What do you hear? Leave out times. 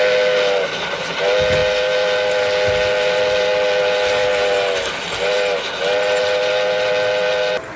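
Steam locomotive sound.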